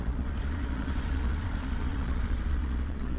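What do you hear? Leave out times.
Old Mariner outboard motor running with a steady low drone; it isn't running sweetly and doesn't sound happy, for a reason the owner can't place.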